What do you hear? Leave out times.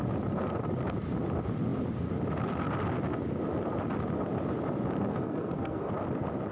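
Wind rushing hard over a phone's microphone while riding along a street on a motorcycle, with road and engine noise underneath and a faint steady whine.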